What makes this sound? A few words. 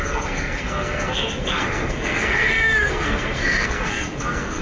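cat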